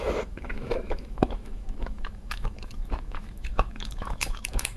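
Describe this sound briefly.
Close-up wet biting and chewing of raw slipper lobster meat eaten as sashimi, mixed with sharp cracks and snaps of the thin shell as it is pulled apart by hand, many small clicks throughout.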